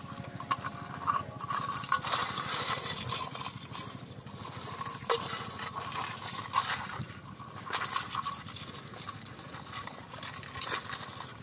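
Scratchy rustling in dry grass and wet mud around a crab burrow, broken by irregular sharp clicks, as a mud crab crawls out of the hole and a hand reaches in after it.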